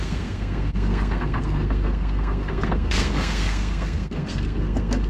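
Small outboard motor running under steady wind noise on the microphone, with a knock at the start and a lobster pot splashing into the sea about three and a half seconds in.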